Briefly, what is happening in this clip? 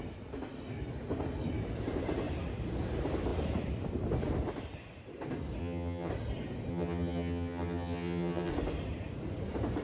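Double-stack container freight train passing close by: a steady rumble of the well cars, with wheels clicking over the rail joints. The level dips briefly now and then.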